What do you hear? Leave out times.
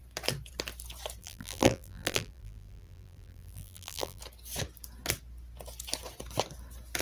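Tarot cards being handled, drawn and laid down on a cloth-covered table: a faint, irregular run of short sharp card clicks, snaps and slides.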